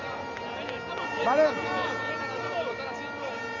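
Speech: a man's voice in a timeout huddle says "¿vale?", with further brief talk over a steady background noise of the hall.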